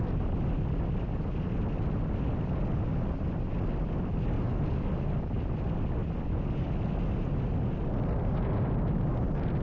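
Strong wind blowing across the microphone as a steady low rumble that does not let up, the wind near a tornado that is driving dust across an open field.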